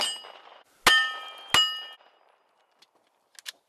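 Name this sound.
steel target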